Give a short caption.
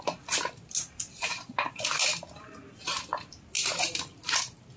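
A hand mixing and squeezing boiled goat intestine pieces with chopped onion, tomato and spice powders in a steel plate.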